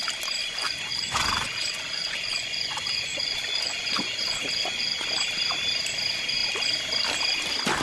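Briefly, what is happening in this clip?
A night chorus of insects and frogs, steady and high.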